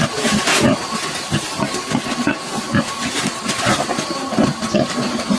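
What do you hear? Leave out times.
A domestic sow and her newborn piglets grunting in many short, quick calls while moving through dry leaf bedding.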